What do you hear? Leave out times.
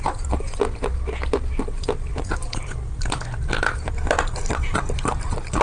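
Close-miked biting and chewing of crunchy, crumbly food: a dense, irregular run of crisp crunches and wet mouth clicks, over a steady low rumble.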